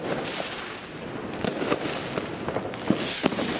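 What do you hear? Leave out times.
Consumer firework batteries firing in quick succession.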